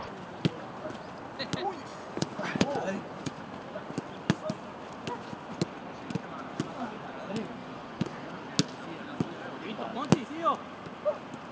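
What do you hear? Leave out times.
A football being kicked back and forth in a quick passing drill.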